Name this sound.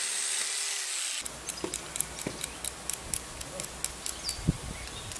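power saw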